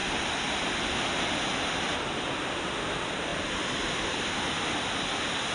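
Steady rushing and splashing of a small waterfall pouring onto rocks close by.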